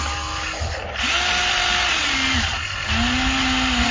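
Electric motors of a Huina remote-control toy excavator whining as its boom and bucket move. Each movement is a whine that rises and then falls in pitch, several times over, above a steady low hum.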